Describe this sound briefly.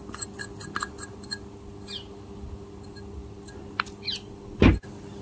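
Ground black pepper and salt tapped from a small glass dish into a glass mixing bowl: a scatter of faint, light ticks of grains and glass.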